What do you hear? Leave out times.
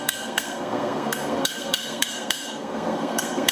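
Small hammer tapping a steel horseshoe on an anvil in a quick, even run of light blows, each one ringing.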